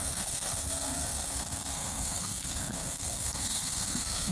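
Skewered kebabs sizzling over a charcoal grill: a steady, faint hiss with a few light ticks.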